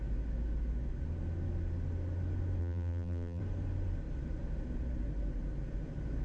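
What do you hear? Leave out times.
Cabin noise of a Mazda Roadster RF driving at speed with the roof closed: a steady low rumble of tyres and engine with a faint drone.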